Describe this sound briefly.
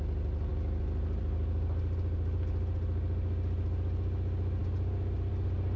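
A car driving slowly along a dirt road, heard from inside the cabin: a steady low engine and road rumble.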